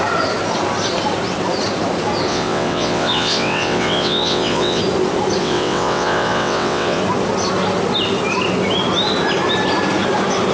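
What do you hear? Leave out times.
Small birds chirping in short rising notes.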